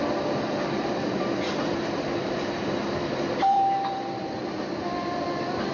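Cabin noise of an Airbus A320-200 rolling along the runway after landing: a steady rumble of engines and wheels with a low hum. A short clear tone rings out about three and a half seconds in, and a fainter one follows about a second later.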